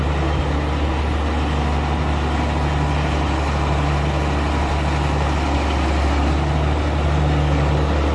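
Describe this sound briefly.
Steiger articulated four-wheel-drive tractor's diesel engine running with a steady low drone as the tractor drives and turns.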